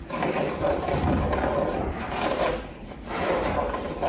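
A spoon scraping and pressing blended chile sauce through a plastic colander into a pot, wet rubbing and squishing in uneven strokes with a soft knock or two.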